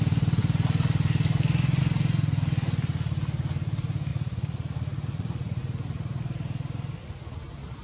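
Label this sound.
engine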